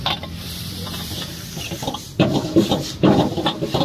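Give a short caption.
Metal ladle scraping and clanking against a wok as noodles and vegetables are stir-fried, over a steady sizzle.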